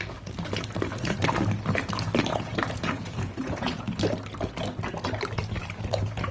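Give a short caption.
Wet foam sponges being squeezed and worked in a basin of thick soapy water: squelching, with the suds crackling and water splashing.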